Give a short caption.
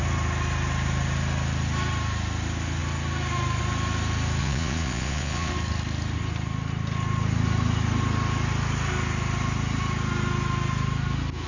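Snapper Pro zero-turn riding mower's engine running steadily while the mower is driven and turned, with a thin steady whine above the engine note.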